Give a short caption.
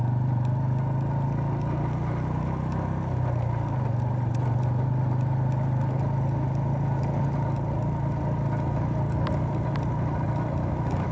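Suzuki GS 150's single-cylinder four-stroke engine running steadily while the motorcycle is ridden.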